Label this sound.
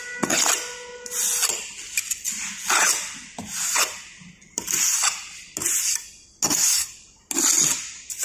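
moulding tool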